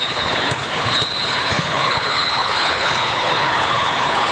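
Steady roar of a huge hall full of simultaneous indoor volleyball matches, with crowd noise, shoe squeaks and the sharp knocks of balls being hit blending together.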